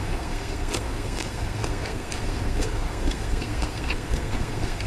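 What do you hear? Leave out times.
Close-miked chewing and wet mouth sounds of someone eating rice mixed with shredded Bombay duck (lote fish) curry by hand, with many scattered sharp smacks and clicks.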